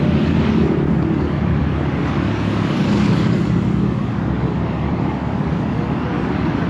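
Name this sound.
traffic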